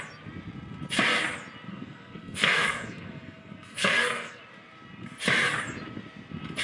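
LOCUST tube launcher firing small drones one after another: a sharp whoosh about every one and a half seconds, six in all, each dying away quickly.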